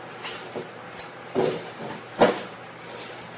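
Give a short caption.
Cardboard tissue box on a cat's head knocking and scraping on a wooden floor as the cat blunders about: a few light knocks and scuffs.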